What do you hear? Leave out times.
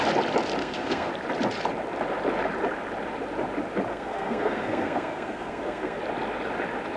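Choppy sea splashing and lapping against a swamped open whaleboat, with wind on the microphone.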